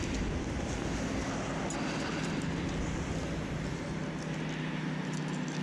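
A motor vehicle's engine hum that grows louder toward the end, over a steady rumble and a few light clicks.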